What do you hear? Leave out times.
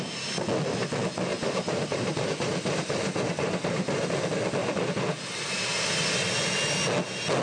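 Jet dragster's turbine engine running with the afterburner lit, firing rapid, choppy pops and bursts of flame over a continuous roar.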